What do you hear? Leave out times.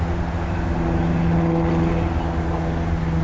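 Steady low hum of a bass boat's electric trolling motor running at a constant speed.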